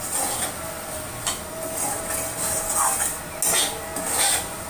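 A metal spatula scraping and clinking against a metal kadai as semolina is stirred and dry-fried. There are several irregular scrapes, the sharpest about three and a half seconds in.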